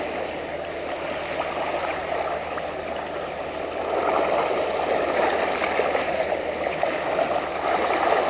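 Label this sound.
waves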